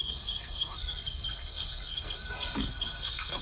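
Steady chorus of night insects chirping, a high pulsing chirp repeating evenly throughout, with a couple of soft knocks near the end.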